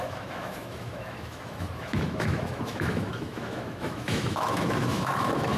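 Bowling alley: a heavy thud of a bowling ball landing on the lane about two seconds in, a few more knocks, then a louder clatter of pins being struck in the last two seconds, over the steady din of the hall.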